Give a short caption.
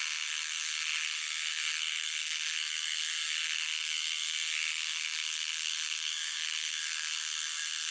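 Silvercrest SMT 3 A1 battery-powered precision trimmer, with its eyebrow-trimmer head and comb attachment, running at its single speed with a steady high buzz as it is drawn over the hair on the back of a hand.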